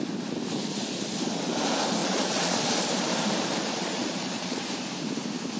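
Small sea waves breaking and washing up onto a sandy shore, a steady surf hiss that swells a couple of seconds in and then eases off.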